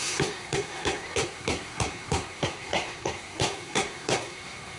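A fork stabbing into a thick round of bread dough on a metal tray to dock it before baking. It gives a short sharp tap at each stab, about three a second, and stops about four and a half seconds in.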